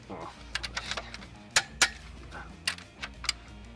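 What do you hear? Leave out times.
Metal hand tools and parts clinking and knocking during engine assembly work: a string of sharp, irregular clicks and taps, some with a brief metallic ring, over a low steady hum.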